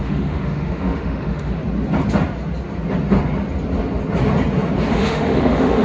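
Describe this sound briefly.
Keisei 3100-series electric train running, heard from the cab: a steady running rumble with scattered sharp clicks from the wheels over rail joints.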